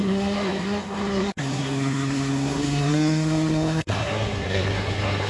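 Off-road 4x4 engines running under load as they crawl through mud, in three short clips joined by abrupt cuts. In the first the engine pitch wavers up and down; in the middle one it climbs steadily as the engine revs up.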